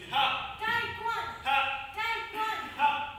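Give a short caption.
A high-pitched voice talking continuously in short, falling phrases, with no words the recogniser could make out, echoing in a large hall.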